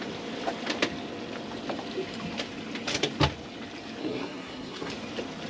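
Steady background noise aboard a boat at sea, with scattered sharp knocks and clicks as gear is handled on deck. The knocks come thickest about three seconds in and again near the end.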